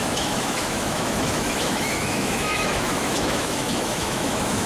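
Bumper cars running around the rink: a steady loud rumble and rattle, with a short squeal about two seconds in.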